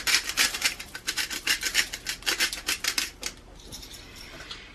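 Salt being dispensed over raw chicken thighs: a fast, dry run of rasping clicks that thins to a faint hiss about three and a half seconds in.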